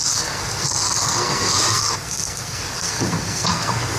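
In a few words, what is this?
razor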